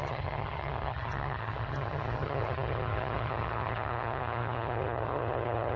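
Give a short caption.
Twin jet engines of an easyJet Airbus A320-family airliner at takeoff power during its takeoff roll.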